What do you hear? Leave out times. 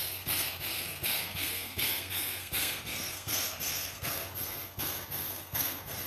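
Steam locomotive C11 207 standing at the platform.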